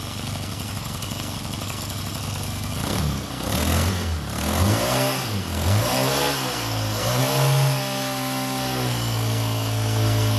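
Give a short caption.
Ozeam 1.3 hp kayak outboard's small engine starting and running, first idling.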